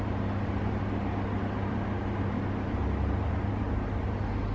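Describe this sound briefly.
Steady low background rumble with a constant low hum and no distinct events.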